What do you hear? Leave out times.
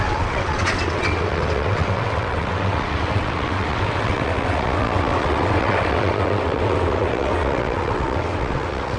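Airbus A380-841's Rolls-Royce Trent 900 jet engines roaring as the airliner rolls out on the runway after touchdown, a heavy steady rumble.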